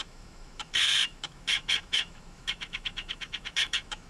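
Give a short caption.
An animal calling.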